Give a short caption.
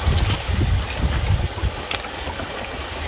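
Small waves washing in over rocks and shingle at the water's edge, with wind rumbling on the microphone.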